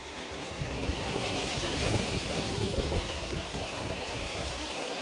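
Waves washing in on the shore, a hiss that swells about two seconds in and then slowly eases, with wind rumbling on the microphone.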